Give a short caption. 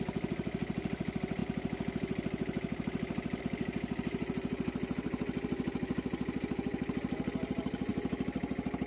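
Small boat's motor running steadily, a fast, even putter with no change in speed.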